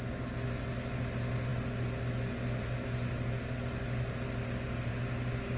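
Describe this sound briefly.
Transformer soldering gun humming steadily with a low electrical buzz while its trigger is held, heating the tip to melt solder onto a speaker's wire terminal.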